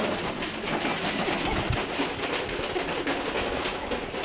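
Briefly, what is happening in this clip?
Plastic shopping trolley rattling and clattering as it is pushed fast over a tiled supermarket floor, its wheels and basket clicking continuously.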